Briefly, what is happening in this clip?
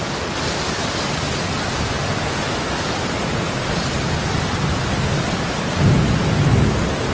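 Steady rain falling with low rolls of thunder.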